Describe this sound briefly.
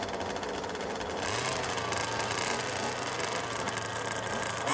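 Radio-controlled 4WD short course trucks racing on a dirt track, their motors and tyres making a steady, dense racing noise.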